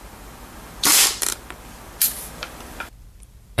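Single shot from a KWA LM4 gas blowback airsoft rifle fitted with an Angel Custom rocket valve, a loud sharp report about a second in with a brief ring after it, followed about a second later by a fainter sharp crack.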